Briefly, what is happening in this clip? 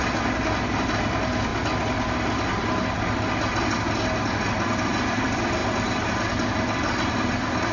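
Heavy diesel engine of a pile-driving crane rig idling steadily: a constant low drone with several steady higher-pitched tones.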